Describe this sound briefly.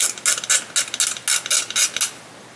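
A fine metal hobby tool scraping a raised moulding edge off a plastic model-kit fuselage half.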